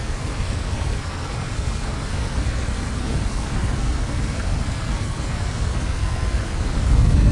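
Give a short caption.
Heavy rain falling in a steady hiss, with low rumbles that swell and fade several times.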